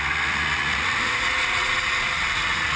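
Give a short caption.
Sport motorcycle engine running hard on a race track, heard from the bike under heavy wind rush. The engine pitch falls into each of two corners and climbs again on the way out.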